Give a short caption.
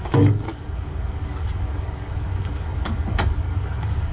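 Plastic trim panel on the inside of a car's rear hatch being pulled down, its retaining clips letting go in sharp snaps.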